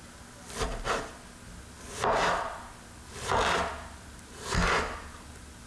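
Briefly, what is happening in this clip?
Metal bench scraper chopping down through logs of cookie dough and knocking on a wooden cutting board.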